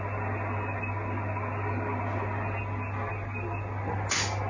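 HF amateur radio receiver tuned to the 80 m band, giving steady band hiss through its speaker over a low hum, with a sharp click near the end.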